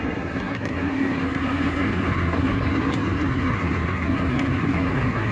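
New Holland tractor's diesel engine idling steadily, with a few light clicks.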